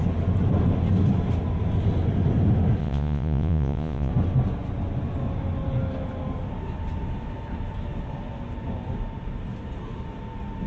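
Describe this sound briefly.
Guangzhou Metro B2 series subway car running, heard inside the carriage.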